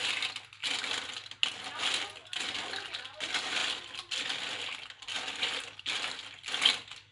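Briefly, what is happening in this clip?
Cockle shells clattering against one another and the sides of a stainless steel pot as they are stirred in boiling water to open them.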